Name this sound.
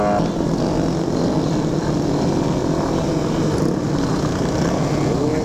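motorcycle engine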